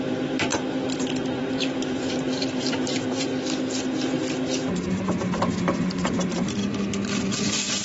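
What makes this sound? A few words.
plastic bag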